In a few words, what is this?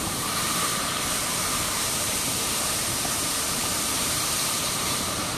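steam train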